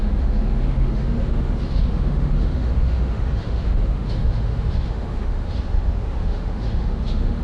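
Short, high chirps from small animals, several a second at irregular spacing, over a steady low rumble.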